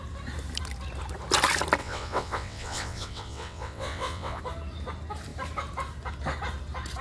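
Live tilapia thrashing and splashing in a plastic basin of water, loudest about one and a half seconds in. A hen clucking over and over in the background through the second half.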